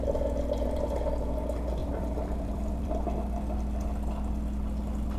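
Single-serve brewer dispensing hot water into a stainless travel mug with a tea bag in it: a steady stream of water over the hum of the machine's pump. It cuts off abruptly just before the end.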